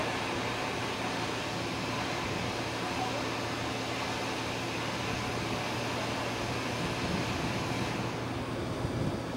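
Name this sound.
steam locomotive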